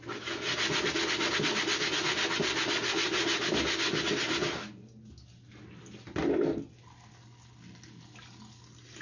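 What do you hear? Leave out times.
Rapid, even scraping and rubbing strokes on a wet plastic tub in a sink, in two long bouts with a quiet pause and a couple of knocks between them.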